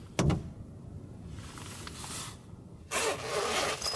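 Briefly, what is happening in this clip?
Camping gear being handled: a storage box opened, small lights set down on a wooden tabletop, and a padded fabric case handled.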